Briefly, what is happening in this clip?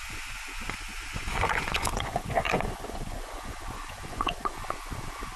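Muffled underwater sound through a submerged camera's waterproof housing.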